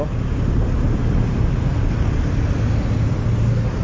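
Steady rushing noise of wind and road from a Honda Click 125i scooter riding over grooved, scraped concrete, with a steady low hum underneath.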